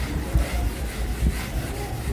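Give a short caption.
Yellow hand-held duster wiping marker off a whiteboard: repeated back-and-forth rubbing strokes, with dull low thumps.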